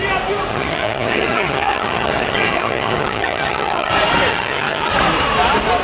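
Chatter of many overlapping voices in a large sports hall, with a single sharp knock a little after four and a half seconds in.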